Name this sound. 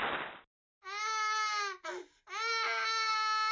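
baby crying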